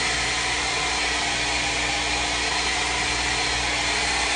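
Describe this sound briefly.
Handheld hair dryer blowing steadily with a hiss and a faint steady hum.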